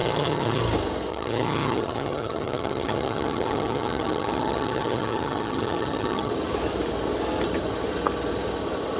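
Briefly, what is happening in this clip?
Motorcycle engine running steadily on a dirt track.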